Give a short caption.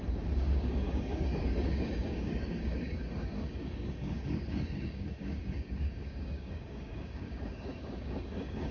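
Freight train of covered hopper and tank cars rolling past close by.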